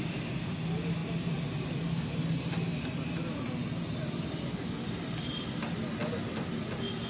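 Steady noise of a deep-fryer stall: the gas burner under the steel oil pans running and chips sizzling in hot oil. About five and a half seconds in come a few metal clinks as the wire frying basket is lifted and shaken.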